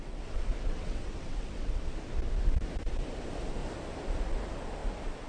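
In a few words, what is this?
ocean surf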